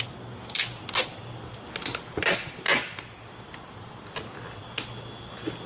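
Irregular sharp clicks and knocks from hands working on a foam-filled archery target box, the loudest two about two and a half and three seconds in, with fainter ticks after. A faint steady high tone starts about five seconds in.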